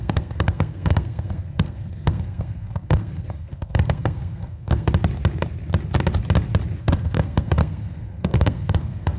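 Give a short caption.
Aerial fireworks display: a rapid, dense barrage of sharp bangs and crackles.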